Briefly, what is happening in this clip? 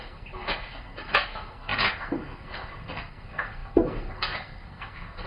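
Irregular clicks, crunches and knocks as an Amur leopard kit bites at and tugs a small hoofed carcass on the wooden floor of its den box.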